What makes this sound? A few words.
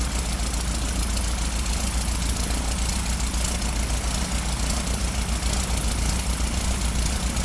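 airplane engine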